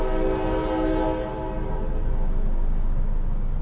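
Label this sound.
train horn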